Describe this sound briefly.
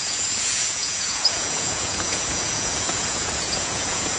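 Rainforest insect chorus at night: crickets and other insects trilling steadily at a high pitch, the highest voice pulsing slowly.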